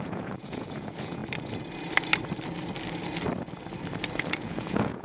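Bicycle being ridden: steady tyre and wind noise, with a few sharp clicks and rattles about two and four seconds in.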